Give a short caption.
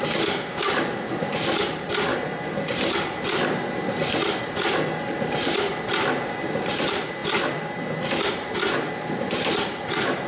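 Sunjin SM SC-2400 lipstick labeling machine running.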